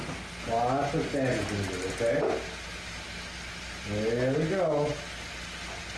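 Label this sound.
toy train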